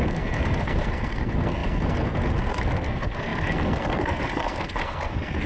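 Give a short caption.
Downhill mountain bike (GT Fury) descending fast over gravel and dirt: tyres rolling on loose ground and frequent knocks and rattles from the bike over bumps, under heavy wind rush on the action camera's microphone.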